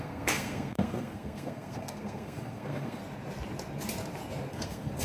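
Hands handling the plastic housing and drive belt of a rotary floor scrubbing machine: light plastic rubbing and knocks, with a couple of sharp clicks about half a second in.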